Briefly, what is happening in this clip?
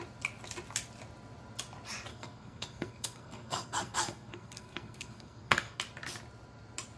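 Close-miked eating sounds: chewing and mouth smacks with a scattered run of small clicks and sharper snaps.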